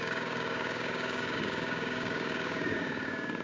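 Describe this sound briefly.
Kubota walking tractor's single-cylinder diesel engine running under load with a steady knocking beat, the loaded rice trailer bogged in mud.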